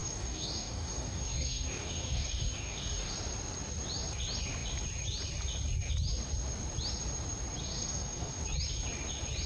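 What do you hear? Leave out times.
Outdoor ambience: a steady high-pitched insect drone, with short rising chirps repeated in quick clusters throughout.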